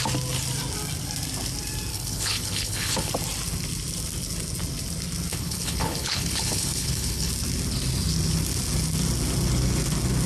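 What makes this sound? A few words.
grilling fish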